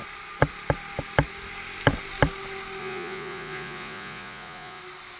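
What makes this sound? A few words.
dirt bike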